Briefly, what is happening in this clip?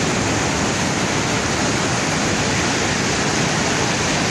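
Muddy floodwater of a swollen river rushing steadily and loudly past a concrete bridge wall.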